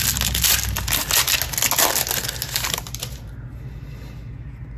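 Foil trading-card pack wrapper being torn open and crinkled by hand, a dense crackling rustle that stops about three seconds in. After that there is only faint rustling as the stack of cards is handled.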